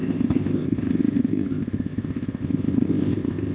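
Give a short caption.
Apollo RFZ 125cc pit bike's air-cooled single-cylinder four-stroke engine running at low revs while ridden slowly.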